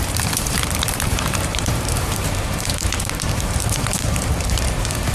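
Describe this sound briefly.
Wood campfire crackling, with sparse, irregular sharp pops and snaps over a faint low rumble.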